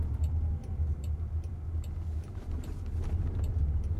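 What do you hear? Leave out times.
Steady low road and tyre rumble heard inside the cabin of a moving Waymo Jaguar I-Pace electric car.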